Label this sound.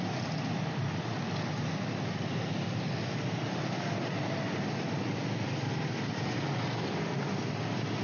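vehicle engine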